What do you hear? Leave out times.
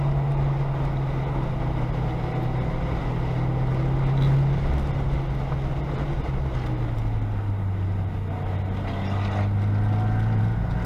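Car engine heard from inside the cabin while lapping a race track.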